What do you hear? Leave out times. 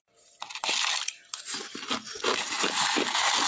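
Crushed ice being chewed, a rapid run of crisp crunches.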